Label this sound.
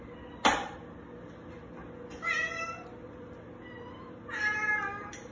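cat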